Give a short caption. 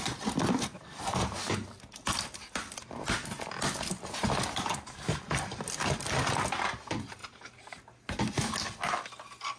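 A series of handling noises: knocks, clicks and rattles of plastic toys against a tabletop, and a cardboard toy box being opened.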